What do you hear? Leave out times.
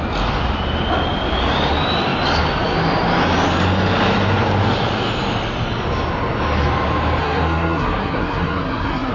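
An MP15 diesel switcher locomotive with a string of loaded tie cars rolls slowly toward the listener, its engine running with a low, uneven throb.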